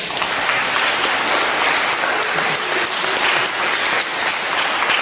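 Audience applauding, the clapping breaking out suddenly at the start and going on steadily.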